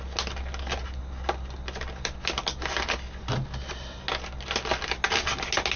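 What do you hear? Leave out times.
Irregular light clicks and crinkles of small hard plastic pieces and a thin plastic bag being handled: diamond-painting multi-placer tips being worked back into their little bag.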